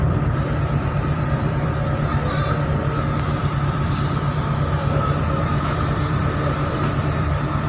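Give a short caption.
Steady low drone of a ship's engines and machinery heard from the open deck, with a steady higher whine above it.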